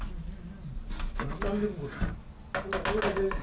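Kitchen knife cutting a peeled potato into chips on a plastic cutting board, with a few quick clicks of the blade on the board about two and a half seconds in. Voices talk over it.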